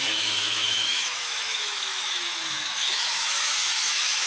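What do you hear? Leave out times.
DeWalt angle grinder cutting through a seized steel nut on a Hendrickson trailer suspension pivot bolt, its motor pitch dipping and recovering as the disc is pressed into the metal.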